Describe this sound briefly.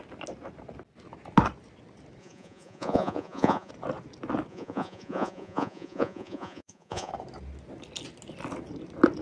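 Close-miked ASMR eating sounds: repeated bites into a soft, sauce-coated food, with wet, sticky chewing and mouth clicks, broken by a couple of brief pauses.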